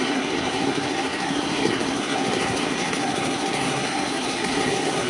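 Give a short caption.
Metal lathe running while a boring bar cuts inside a spinning DOM steel tube held in a 4-jaw chuck: a steady machine hum with a fast, even ticking over it.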